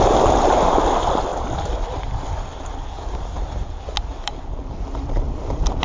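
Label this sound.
bicycle tyres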